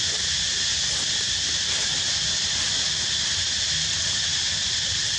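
Steady, high-pitched insect chorus, even and unbroken, with a faint low rumble beneath it.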